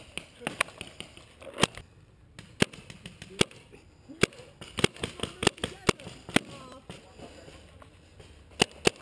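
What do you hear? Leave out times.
Paintball markers firing: sharp pops in irregular bursts and quick strings throughout.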